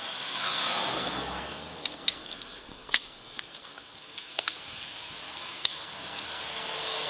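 Wind rushing on the microphone and tyre noise from a touring bicycle rolling on asphalt, swelling about half a second in and again near the end, with a few sharp clicks and knocks from the bike.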